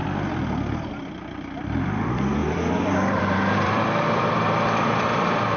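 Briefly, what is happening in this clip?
Mahindra Thar's engine revving hard as the jeep struggles for traction in deep mud ruts.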